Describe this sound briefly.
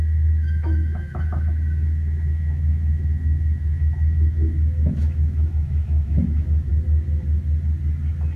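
1930s Staley single-speed traction elevator running with a steady low rumble and a faint high whine.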